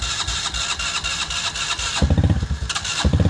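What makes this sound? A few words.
ATV engine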